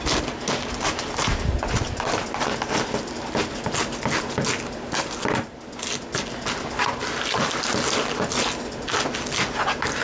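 Silicone spatula stirring a sticky mix of corn flakes and peanut butter syrup in a plastic bowl: irregular crackling clicks and scrapes, several a second, as the coated flakes are turned over.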